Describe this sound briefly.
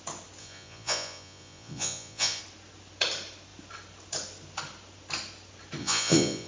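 Irregular small clicks, taps and knocks of hands and slime being worked in a ceramic bowl.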